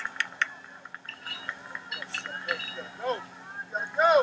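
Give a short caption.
Distant spectators' voices and shouts at a track meet during a sprint relay.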